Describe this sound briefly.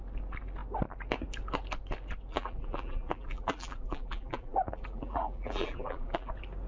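Close-miked eating.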